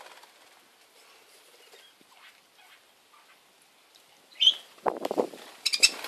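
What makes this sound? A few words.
budgerigar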